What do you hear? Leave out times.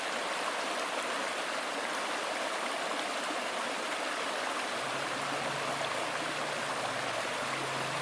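Shallow mountain stream rushing and splashing over a line of stacked stones.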